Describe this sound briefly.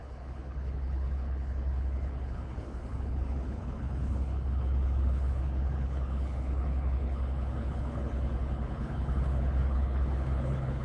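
Heritage diesel locomotive engine running with a deep, steady drone, growing gradually louder.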